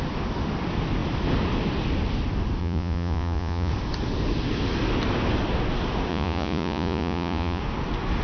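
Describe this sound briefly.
Ocean surf breaking on a sand beach, with wind buffeting the microphone in a steady low rumble.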